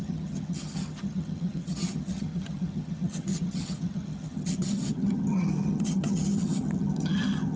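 Graphite pencil scratching on paper in short separate strokes as lines are drawn, over a steady low hum that gets louder about five seconds in.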